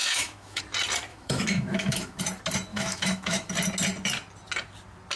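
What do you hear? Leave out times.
Metal clanks, clinks and scrapes as a homemade metal pipe-frame valve spring compressor is handled and fitted onto an engine cylinder head. The knocks and rattles come irregularly.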